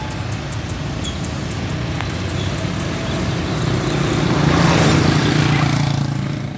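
Motorcycles and a light truck running as they cross the railway tracks, loudest about four and a half to five and a half seconds in as the truck goes over, then fading out near the end. Just after the start, the last of the level crossing's two-tone warning signal stops.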